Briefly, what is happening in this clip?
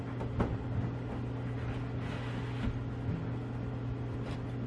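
Household supplies being put away: plastic canisters, jugs and a plastic bag handled and set down on a shelf, giving scattered knocks and rustling clatter.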